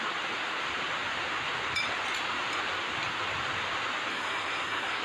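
Metal spoons clinking against soup bowls: one sharp clink about one and a half seconds in, then a few lighter ticks, over a steady hiss.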